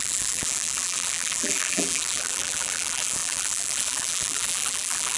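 Raw pork pieces and sliced garlic sizzling steadily in hot oil in a non-stick frying pan, with light scrapes and taps of a silicone spatula as they are stirred.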